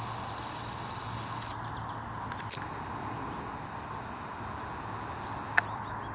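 Steady high-pitched trilling of an insect chorus, unbroken throughout, with two short clicks near the end.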